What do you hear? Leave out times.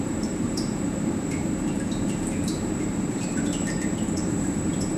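Watson-Marlow peristaltic chlorine pump running through a flow calibration, with chlorine solution dripping into the graduated calibration column.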